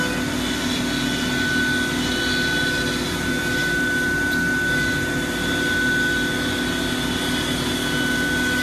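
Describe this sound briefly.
Techno 4x8 HD CNC router cutting a plywood sheet, its spindle giving a steady high whine as the bit runs through the wood. Under it runs the steady hum of the vacuum hold-down pump and dust extraction.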